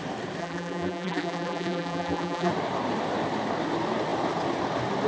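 O gauge tinplate model train running over three-rail metal track. Its running noise grows louder about one and a half seconds in as it passes close by.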